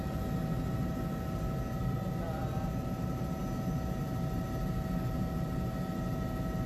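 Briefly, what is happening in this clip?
Helicopter cabin noise in steady flight: a loud, even low rumble from the rotor and engine, with several steady high whining tones over it.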